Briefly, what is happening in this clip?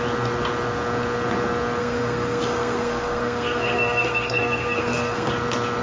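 Electric soldering gun humming steadily while its tip heats a wire on a speed-controller solder post, with a few faint clicks.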